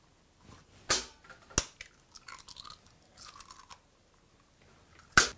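An egg cracked by hand into a plastic mixing bowl: a few sharp clicks of eggshell, the loudest near the end, with soft faint sounds between.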